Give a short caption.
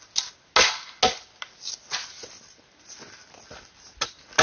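Gränsfors Bruk hatchet chopping leftover limb stubs off a wooden pole: a string of sharp, irregular strikes with short pauses between.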